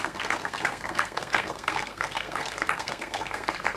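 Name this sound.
applause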